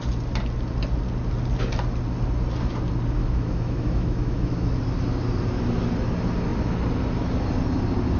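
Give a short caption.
Steady hum of running commercial kitchen equipment, including a conveyor pizza oven, holding a few constant low tones. Scattered short metal clinks and clatters come from kebab skewers and trays being handled.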